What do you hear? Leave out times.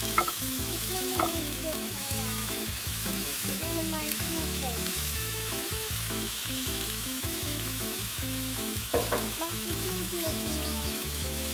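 Rib-eye steaks sizzling on a charcoal grill grate.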